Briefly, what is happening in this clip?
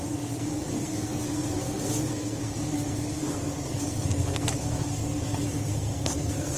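Honeybee colony humming: a steady drone held at one pitch, with a low rumble beneath it and a few faint clicks.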